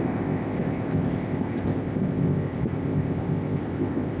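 Running noise inside a JR 205 series electric motor car (MoHa 205-5032) at speed: a steady rumble of wheels on rail with a faint steady hum, and a single short knock about two and a half seconds in.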